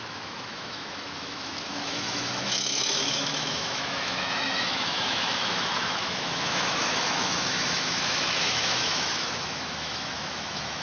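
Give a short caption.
Road traffic: motor vehicles running and passing.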